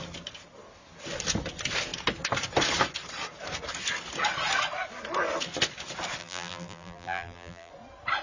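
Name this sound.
cat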